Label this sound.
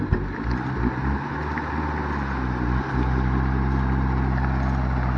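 car engine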